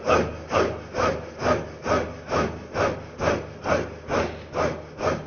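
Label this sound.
breath chant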